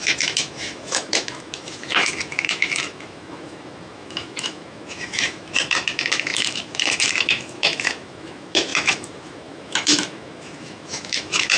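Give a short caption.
Sticky slime being peeled and pressed out of a plastic ice-cube mould by hand. It comes in irregular bursts of crackly, sticky clicking with short quiet gaps between them.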